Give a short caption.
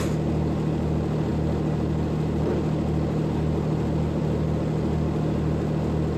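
Tractor engine running at a steady speed to drive a circular sawmill blade, with an even, pulsing low drone.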